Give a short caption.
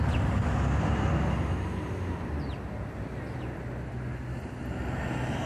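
A steady low rumble, with a handful of faint, short, falling chirps from sparrows scattered through it.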